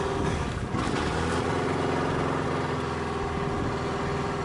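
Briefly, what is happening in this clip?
An engine runs steadily, its pitch rising and falling again and again.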